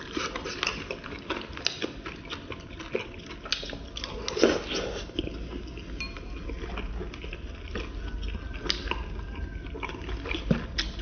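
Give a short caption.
Eating sounds: wet chewing and mouth noises, with chopsticks clicking against ceramic bowls and plates again and again.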